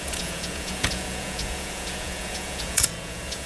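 A few sharp, isolated clicks from working a computer's keyboard and mouse, the loudest about two and a half seconds in, over a low steady hum.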